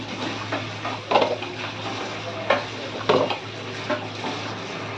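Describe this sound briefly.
Stainless steel utensils and bowls clattering and clinking against one another as they are washed, in many irregular knocks, over the steady rush of running tap water.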